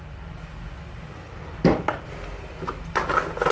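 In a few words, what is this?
object handling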